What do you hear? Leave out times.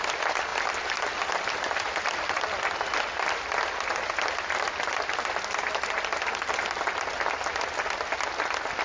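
Audience applauding.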